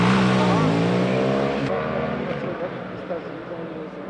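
Police motorcycle engines running loud as the bikes ride off, with a brief dip in pitch about a second in, then fading over the second half.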